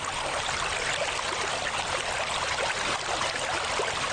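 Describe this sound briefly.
Steady rushing sound like a flowing stream, even and unbroken, with little low rumble.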